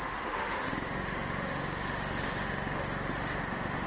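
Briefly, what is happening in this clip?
Go-kart's small engine running hard during laps, its note rising and falling with the throttle through the corners.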